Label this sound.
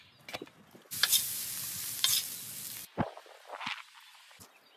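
frying food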